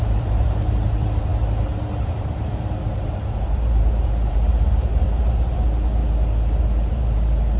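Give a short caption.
Steady low drone of a truck's engine and tyres heard inside the cab while cruising on a motorway.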